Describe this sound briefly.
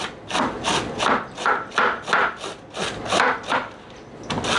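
Kitchen knife shredding a head of green cabbage on a wooden cutting board.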